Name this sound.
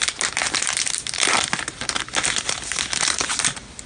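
foil wrapper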